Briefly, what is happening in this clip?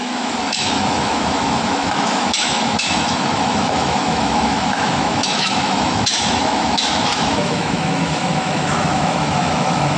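A steel ladle knocking and scraping against an iron kadhai as a watery potato-spinach curry is stirred.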